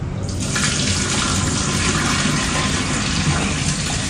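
Kitchen tap running into a metal cooking pot held at the sink, starting about half a second in, as the dal in it is rinsed.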